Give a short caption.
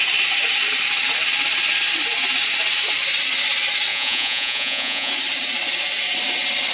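Stone veneer saw's large circular blade cutting into a block of stone.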